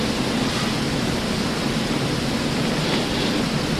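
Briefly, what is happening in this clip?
Steady, low background noise with a faint constant hum and a few faint ticks.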